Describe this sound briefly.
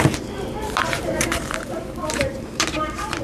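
Oracle cards being handled on a tabletop: an irregular series of light taps, clicks and short rustles as cards are picked up, slid and laid down.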